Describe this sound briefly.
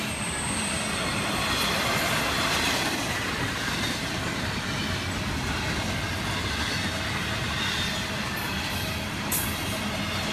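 Double-stack intermodal freight cars of a Florida East Coast train rolling over a grade crossing, wheels clattering and squealing.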